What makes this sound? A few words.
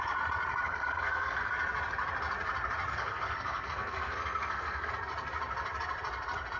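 model train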